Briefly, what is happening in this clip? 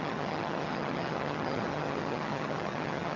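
Steady, even rush of a fast mountain river in the gorge below the suspension bridge, with a few faint high chirps.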